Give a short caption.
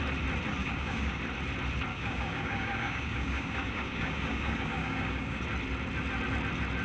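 Onboard sound of an open-wheel race car's engine running steadily at a fairly even throttle, with no big revving.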